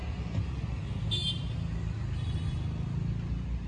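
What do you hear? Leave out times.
Busy street traffic, cars and motorbikes running steadily.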